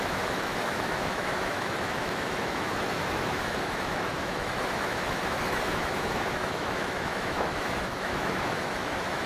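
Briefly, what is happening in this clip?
Steady rushing of wind and propeller on the onboard camera of an FPV aircraft in flight, with a faint steady hum underneath.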